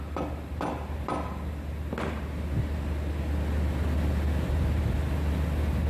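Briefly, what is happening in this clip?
A fibre-faced hammer tapping a new needle roller bearing into its seat in the aluminium crankcase of a Royal Enfield Bullet UCE engine.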